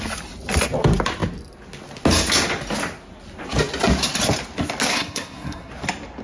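Stacked plastic storage bins being pulled out and lifted: a run of hollow plastic knocks, scrapes and rustles, the loudest knocks about a second in and just after two seconds.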